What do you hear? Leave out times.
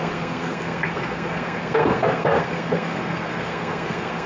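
Arena ambience.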